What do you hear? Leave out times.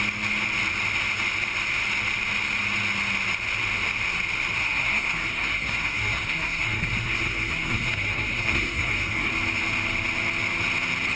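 Car driven at speed on a race track, heard from a low-mounted onboard camera: a loud, steady rush of wind and road noise, with the engine note rising and falling as the car accelerates and lifts.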